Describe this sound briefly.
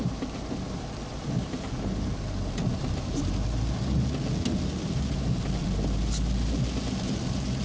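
Heavy rain drumming on a car's roof and windscreen, heard from inside the car, over a deep rumble.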